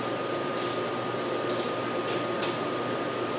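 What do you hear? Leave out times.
Steady fan-like hum with a thin steady whine, and a few light clinks and knocks of hand work in an engine bay.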